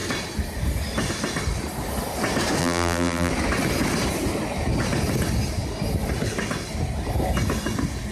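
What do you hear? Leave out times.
Freight train's tank cars rolling past close by: a steady loud rumble with the wheels clickety-clacking over the rail joints.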